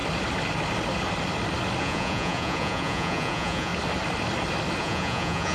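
Creek water running over rocks: a steady, unbroken rush.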